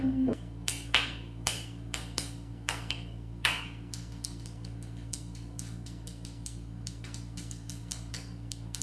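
A woman hums briefly, then snaps her fingers over and over in an uneven rhythm. The snaps are loudest at first and become quicker and softer in the second half. A steady low hum runs underneath.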